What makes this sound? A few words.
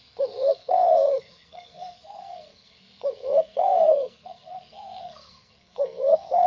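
dove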